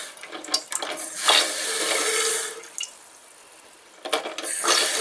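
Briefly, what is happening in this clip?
Fluidmaster PerforMax toilet fill valve refilling the tank.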